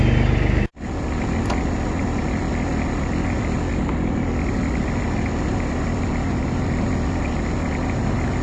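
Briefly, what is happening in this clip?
Old Kubota compact tractor's diesel engine running steadily.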